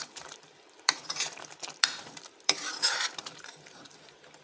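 Metal spoon stirring a thick, wet mixture of grated bottle gourd and milk powder in a metal kadhai, scraping the pan, with three sharp knocks of the spoon against the pan at about one, two and nearly three seconds in.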